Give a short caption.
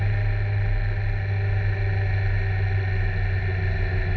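BMW K1300R motorcycle's inline-four engine running at road speed, its pitch rising and falling gently with the throttle.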